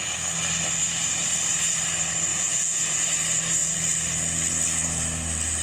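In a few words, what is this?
turboprop airplane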